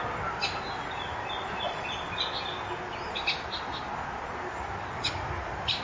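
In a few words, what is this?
bird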